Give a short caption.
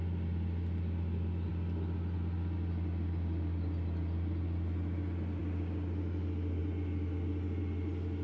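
Case IH Steiger 500 tractor's diesel engine running at a steady working speed while pulling a field cultivator, heard from inside the cab as a steady low drone.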